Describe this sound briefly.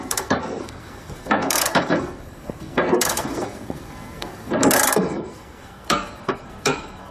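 Torque wrench ratcheting on the nerf bar bracket bolts, in short irregular strokes with sharp clicks and metal clinks as a socket is changed and fitted.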